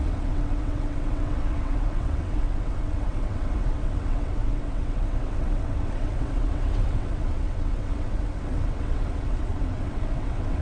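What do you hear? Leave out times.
A UTTZ-6241.01 (MAZ-203T) trolleybus under way, heard from the driver's cab: a steady deep rumble of tyres and body over a rough, snowy road.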